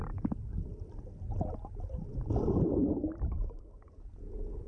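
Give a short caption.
Muffled underwater rumbling and gurgling of moving water and bubbles, heard by a camera held under the surface while a swimmer moves through the water.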